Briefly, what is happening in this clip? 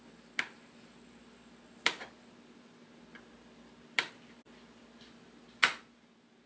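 Kitchen knife chopping boiled eggs.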